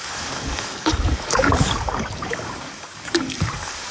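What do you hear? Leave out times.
Canoe paddling on calm water: quiet, irregular paddle dips, splashes and drips with the odd small knock of the paddle.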